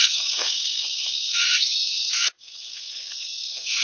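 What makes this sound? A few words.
angle grinder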